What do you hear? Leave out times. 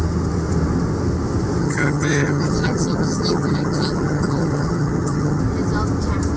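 Steady drone of a car's engine and tyres on a wet road, heard from inside the cabin.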